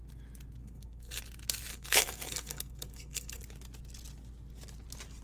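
A Topps Gold Label trading-card pack wrapper being torn open, with a few short rips and crinkles about one and a half seconds in, the loudest about two seconds in.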